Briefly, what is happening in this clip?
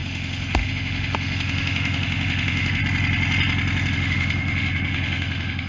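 A light single-engine propeller plane's engine, passing along the runway.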